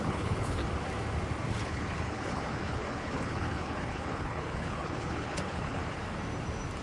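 Steady low rumbling background noise with a faint steady hum, and a few faint clicks near the end.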